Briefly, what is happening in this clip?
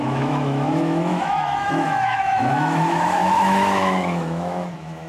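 Ford Escort Mk II rally car's engine revving hard, its pitch rising and falling as the driver works the throttle through a drift, with tyres squealing on the tarmac.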